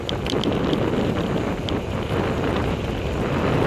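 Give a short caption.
Wind buffeting a helmet-mounted camera's microphone while a mountain bike rides a rough singletrack trail, with a steady rumble from the tyres and bike.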